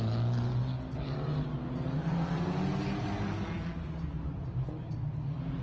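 Mitsubishi Lancer Evolution X's turbocharged four-cylinder engine through a 3-inch stainless steel catback exhaust, driven hard around a track. The engine note climbs, drops sharply about half a second in at a gear change, then climbs again.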